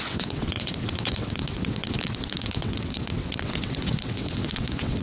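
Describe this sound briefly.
Campfire of kindling and split wood crackling.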